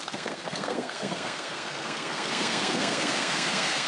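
A beagle splashing as it bounds through shallow sea water. Then a wave washes in on the sand, swelling to a peak about two and a half seconds in and fading.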